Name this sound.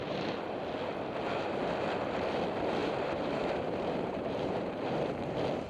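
wind noise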